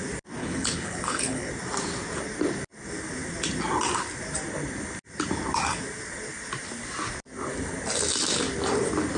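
Close-miked eating: crunching and chewing of crisp panipuri shells and chatpate, with small clicks of a spoon on the dish. The sound breaks off abruptly every two to three seconds and picks up again, as short clips joined together.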